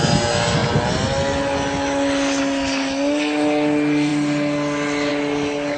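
Electric motor and propeller of a GeeBee R3 radio-controlled model plane in flight: a steady whine that rises slightly in pitch partway through and falls away at the very end.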